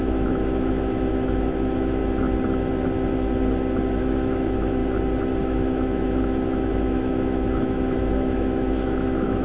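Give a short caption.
Steady electrical hum made of several constant tones over a low rumble.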